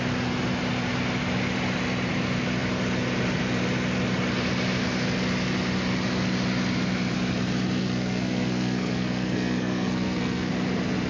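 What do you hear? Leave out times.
Cessna 206 single-engine piston engine and propeller running with a steady, even drone and a few strong low tones.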